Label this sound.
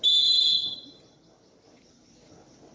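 whistle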